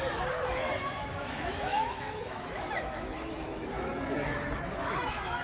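Several high children's voices calling out and chattering over one another in a sports hall during a youth futsal match.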